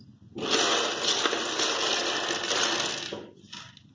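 Many small plastic building blocks clattering and rattling against one another and across a table as the pile is scattered: a dense rattle that starts about half a second in and dies away near the end.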